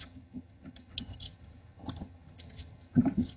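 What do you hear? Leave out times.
LEGO plastic pieces clicking and tapping as tiles are pressed onto the brick structure and handled: a series of short, sharp, irregular clicks.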